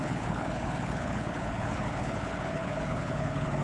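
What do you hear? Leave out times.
Diesel engine of a heavily loaded Mitsubishi Fuso tandem-axle truck pulling hard up a steep hill, running steadily and continuously as it comes up and passes close by.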